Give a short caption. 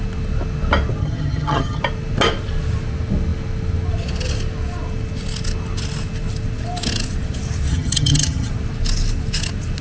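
Small kitchen knife scraping and cutting the peel from a raw potato, with scattered light ticks of the blade.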